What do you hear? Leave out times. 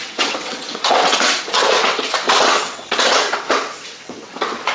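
Golden retriever puppies chewing and knocking about an empty plastic bottle.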